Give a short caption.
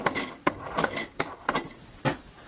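Handling noise at a workbench: wooden pieces and tools being picked up, set down and knocked together, giving irregular clicks, knocks and scrapes in clusters.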